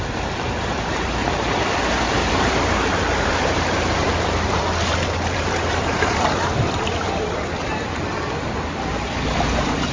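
Floodwater rushing and splashing along a flooded street, a steady watery hiss, with a low steady hum beneath it for the first several seconds.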